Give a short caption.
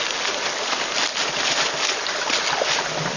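Steady rush of a running forest stream.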